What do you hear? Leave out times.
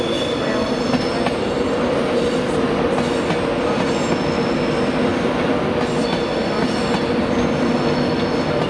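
Virgin Trains Class 390 Pendolino electric train running slowly past.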